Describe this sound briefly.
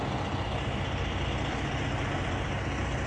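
Heavy diesel engine running steadily, a deep even sound with no revving.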